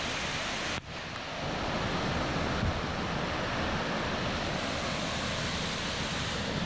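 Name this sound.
waterfall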